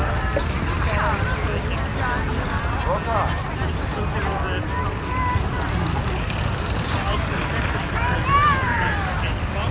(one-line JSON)
{"title": "Tempelhofer Feld, Berlin - urban gardening project", "date": "2012-07-08 20:25:00", "description": "walk through the self organized urban gardening project at former Tempelhof airport, on a beautiful summer sunday evening.\n(SD702, DPA4060)", "latitude": "52.47", "longitude": "13.42", "altitude": "48", "timezone": "Europe/Berlin"}